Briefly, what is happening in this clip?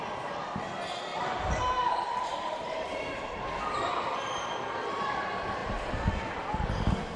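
A basketball dribbled on a hardwood gym floor.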